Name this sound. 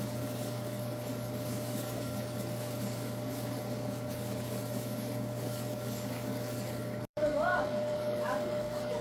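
food grinder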